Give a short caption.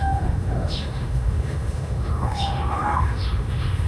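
Domestic hens clucking and calling softly, with short high chirps scattered throughout, over a steady low rumble.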